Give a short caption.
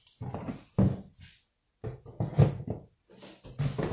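Goods being shifted and pressed down inside a large cardboard box: an irregular run of thuds, knocks and scuffs against the cardboard.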